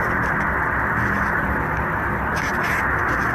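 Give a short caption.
Steady outdoor background noise: a low hum under an even hiss.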